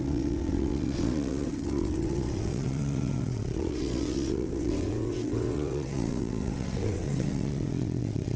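Sport ATV engine running at speed, its pitch rising and falling several times as it is revved up and eased off.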